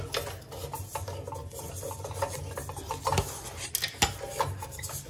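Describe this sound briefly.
A light bulb being screwed by hand into the socket of a recessed ceiling light fixture: irregular scraping and rubbing with small clicks throughout.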